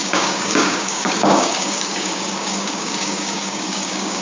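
Aloo kulcha frying in ghee: a steady sizzle, with a few light knocks in the first second and a half.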